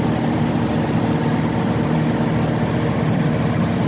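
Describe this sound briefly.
Large Mitsubishi diesel engine of a Kohler generator set running at steady speed: a constant, even drone with a steady hum and no change in pitch.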